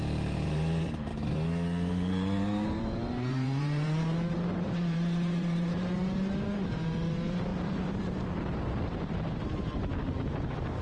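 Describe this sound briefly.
Rotax 125 DD2 EVO two-stroke kart engine heard from onboard, pulling hard on track.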